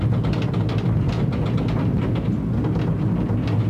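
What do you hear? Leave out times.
Mine hoist cage descending the shaft: a steady low rumble with a continuous, irregular rattling clatter.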